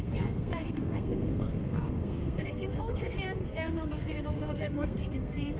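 Wind buffeting an open-air camera microphone, a steady low rumble, with faint voices talking underneath.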